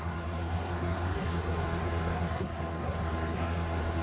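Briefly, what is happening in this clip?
Delmag RH34 drill rig's diesel engine running steadily, with a constant whine above the engine note.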